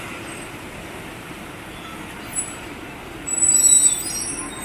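Busy bus-terminal noise: city buses running with a steady engine din. About three and a half seconds in, a high-pitched squeal comes in and carries on.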